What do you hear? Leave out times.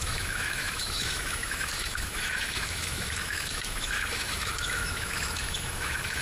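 Double-bladed kayak paddle strokes dipping in and pulling through flat river water, with water running off the blades and along the kayak's hull. A low wind rumble sits underneath, with scattered small splashes and ticks.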